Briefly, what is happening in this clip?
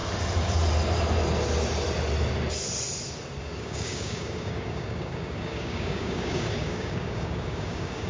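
Israel Railways train moving along a station platform.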